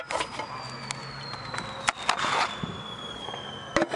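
Crackling and snapping from the lit fuse of a consumer firework cake, ending in a sharp bang as the cake fires its first shot. Underneath, a thin high tone sinks slowly in pitch.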